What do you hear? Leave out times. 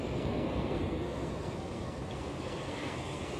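Ocean surf washing and churning over rocks, with wind buffeting the microphone.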